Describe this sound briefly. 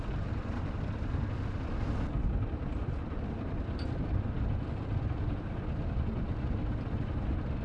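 Sailboat's engine running steadily while motoring, a low, even drone.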